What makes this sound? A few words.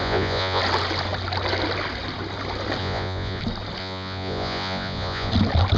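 sea waves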